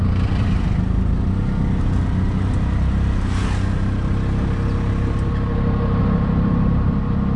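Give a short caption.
Auto-rickshaw (tuk-tuk) engine running steadily as it drives along a road, heard from inside its open-sided passenger compartment.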